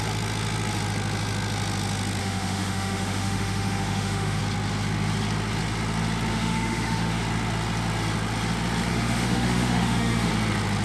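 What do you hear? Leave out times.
Kubota four-wheel-drive tractor's diesel engine running steadily under load while it pulls a rotavator through wet mud, growing louder as it comes closer.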